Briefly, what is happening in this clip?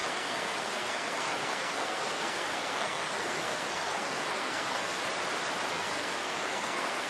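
A shallow river running steadily over rocks, an even rush of water.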